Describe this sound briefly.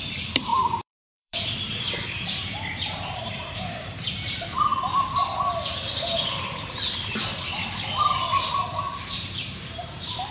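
A chorus of forest birds calling: short repeated trilled phrases, downward-sliding notes and many high chirps overlapping.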